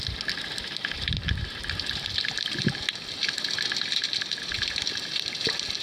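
Underwater sound picked up by a camera moving over a rocky seabed: a constant crackle of many small, irregular clicks, with a few low rumbles of water rushing past, about one and a half seconds in and again near three seconds.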